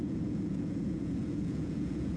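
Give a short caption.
Steady, loud cabin noise inside a Boeing 737-700 climbing after takeoff: a deep rumble of the CFM56 engines and rushing air.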